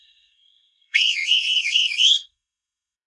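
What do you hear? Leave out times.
A man doing a two-finger whistle in about ten short high-pitched phrases with silent gaps between.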